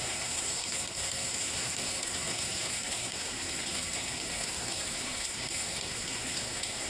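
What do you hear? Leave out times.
Small metal lathe running steadily with its chuck spinning, while a twist drill in the tailstock bores into a G-10 fiberglass ferrule blank.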